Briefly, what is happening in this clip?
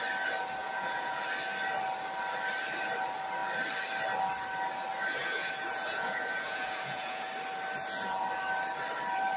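Handheld hair dryer running steadily: a whine made of several held tones over the hiss of blowing air, with small rises and dips in level.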